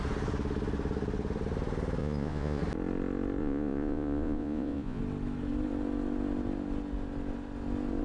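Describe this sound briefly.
Bajaj Pulsar RS200's single-cylinder engine running on the move, its note climbing slowly and dropping sharply several times as the rider accelerates and shifts gears, over a low rush of wind.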